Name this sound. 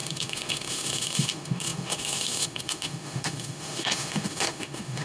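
stir stick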